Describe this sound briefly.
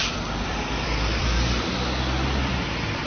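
A large road vehicle's engine passing close by.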